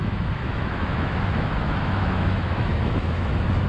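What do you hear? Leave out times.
Steady road traffic noise, a continuous rumble of vehicles on a busy road.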